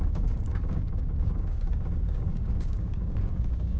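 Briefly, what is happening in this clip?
Steady low rumble of a vehicle driving along a road, engine and road noise heard from inside the cab, with a few light knocks.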